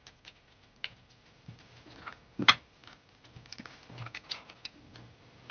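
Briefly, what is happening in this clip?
Scattered small clicks and taps of forks and fingers on ceramic plates as people eat.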